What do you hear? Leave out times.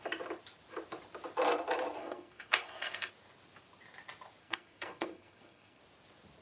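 Irregular small clicks and rustles of hands handling thread and plastic parts on top of a domestic sewing machine, with the machine not running.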